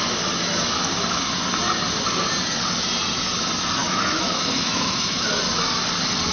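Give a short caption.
Water boiling in a steel pot with pieces of marble in it, a steady hiss.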